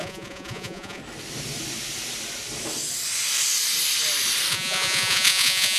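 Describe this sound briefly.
Victorian Railways R class steam locomotive venting steam.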